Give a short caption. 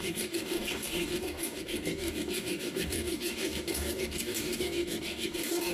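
Electric drill boring holes through a small metal plate, with a steady whine in three runs stopping and starting in between.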